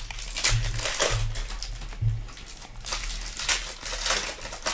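Upper Deck hockey trading cards being handled: cards slid and flicked one after another through the hands, giving a run of short, irregular papery rustles and flicks.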